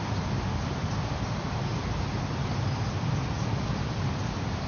I used an H4N Pro Zoom Recorder for this field recording. I placed the recorder on a tripod nearby a creek surrounded by trees and wildlife. This location also happened to be close to a highway.